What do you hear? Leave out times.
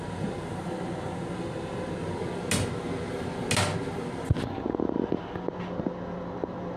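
Plastic toilet lid in a commuter rail car restroom being lifted open, giving several sharp clacks.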